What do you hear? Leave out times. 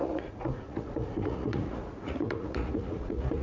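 The clamp bolts on a CNC router's spindle mount being worked loose with a hand driver while the spindle is held and shifted in its mount. Scattered metal clicks and knocks.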